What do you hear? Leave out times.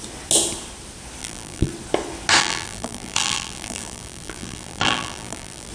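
About six sharp metallic taps and knocks on an aluminium mixing bowl as cake batter is poured and scraped out of it into a baking tin, each with a short ringing tail.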